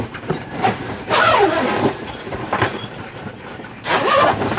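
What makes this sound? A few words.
zipper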